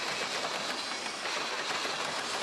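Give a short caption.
Canadian National diesel freight locomotive sounding its multi-note air horn in four blasts as it nears a grade crossing.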